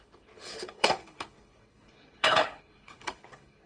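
Foil booster packs being handled: a few short crinkles and rustles, with a sharp click about a second in.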